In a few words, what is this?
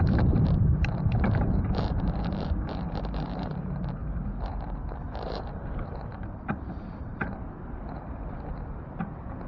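wind noise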